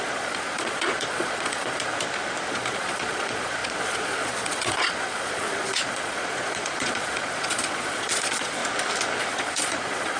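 Small Phillips screwdriver clicking and ticking against the tiny screws of a laptop's metal LCD frame as they are backed out, with irregular light clicks and a sharper click about four and a half seconds in.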